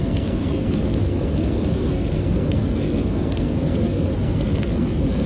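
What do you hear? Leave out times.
Steady low roar and rumble of a Southwest Airlines Boeing 737 heard from inside the cabin during the takeoff roll, with a few light cabin rattles.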